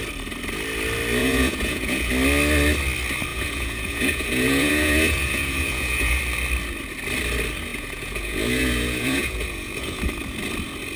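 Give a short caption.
KTM 300 two-stroke enduro motorcycle being ridden hard.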